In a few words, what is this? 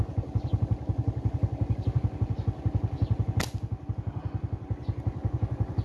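motorcycle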